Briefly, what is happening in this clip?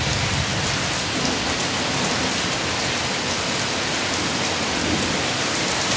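Steady heavy rain falling on surfaces.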